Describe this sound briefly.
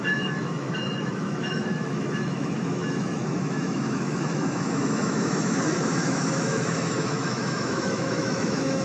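LEGO passenger train running on plastic track.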